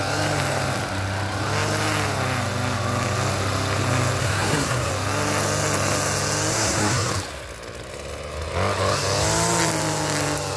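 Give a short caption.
String trimmer engine running at high revs while cutting grass along a concrete edge, the pitch wavering as the throttle is worked.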